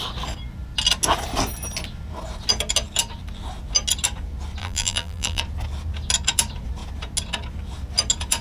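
Ratchet wrench clicking in short runs of a few clicks as it winds the threaded bolt of a rear trailing arm bushing press tool, pulling a new bushing into a BMW E46 rear trailing arm.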